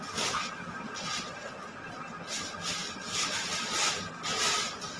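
Short rustles of plastic garment packets being handled off-camera, coming about once a second.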